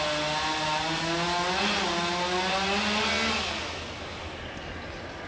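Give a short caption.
Passenger coaches rolling over rail joints and points with a rushing noise and irregular wheel clicks.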